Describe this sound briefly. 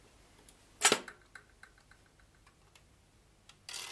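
Luxor RTW 7A record changer cycling: a light click.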